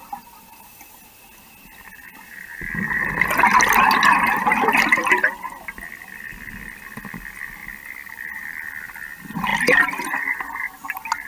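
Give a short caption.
Underwater gurgling and bubbling of gas and water around a cave diver's closed-circuit rebreather. It comes in repeated surges.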